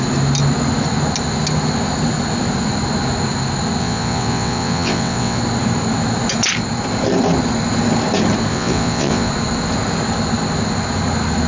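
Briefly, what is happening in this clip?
Insects trilling steadily over a low, even rumble.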